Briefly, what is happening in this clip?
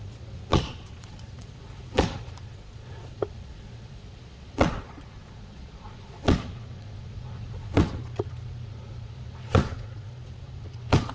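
Council Tool FE-6 felling axe, reground thin, chopping into a standing maple block.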